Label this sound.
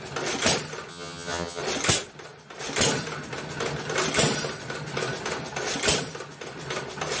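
stationary engine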